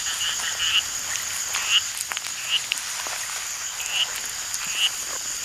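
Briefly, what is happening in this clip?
Forest ambience of calling frogs.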